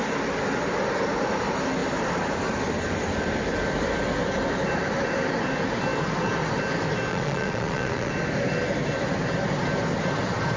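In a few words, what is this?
freight train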